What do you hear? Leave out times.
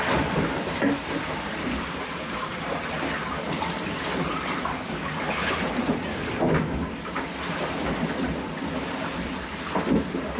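Steady rushing noise of a sailing catamaran working through rough seas, heard from inside the hull, with a few short knocks and clunks as bilge hoses and fittings are handled.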